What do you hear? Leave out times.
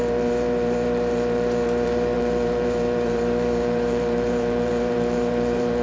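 Opened Philco microwave oven running with a steady hum.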